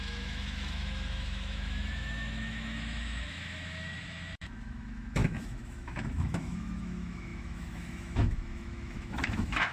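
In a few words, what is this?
bin lorry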